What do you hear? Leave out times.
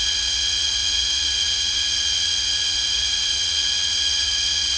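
Steady electrical hum and hiss with several thin high-pitched whines, unchanging throughout, with no parade sound in it: the noise floor of a transfer of silent 8mm film.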